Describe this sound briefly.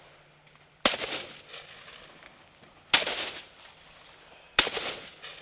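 AR-15-style rifle fired as single shots at a deliberate pace.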